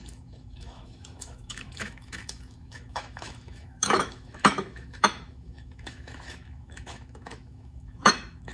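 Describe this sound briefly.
Irregular clinks and knocks of hands and rings against glass bowls and a serving plate while filling hard taco shells.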